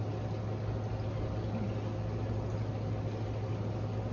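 Small patio waterfall running steadily, an even rush of falling water with a low steady hum underneath.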